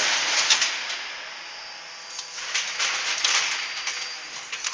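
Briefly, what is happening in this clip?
Pneumatic part-handling mechanism of an automatic cold-forging hydraulic press line working: irregular sharp metallic clicks and knocks.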